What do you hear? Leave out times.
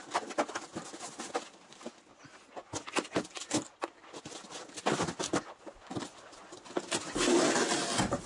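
Packing tape being peeled off a long cardboard box and the cardboard flaps pulled open: scattered crackles, rustles and knocks of tape and cardboard.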